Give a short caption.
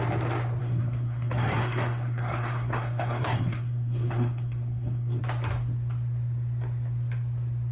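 Plastic toy train pushed across a wood floor, its wheels rolling and rattling in short spells.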